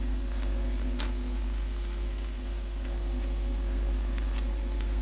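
Steady low mains hum with a few faint steady tones above it, and a few faint light ticks scattered through it.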